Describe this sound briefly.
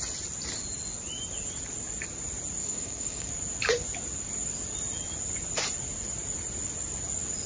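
Steady high-pitched buzzing chorus of insects.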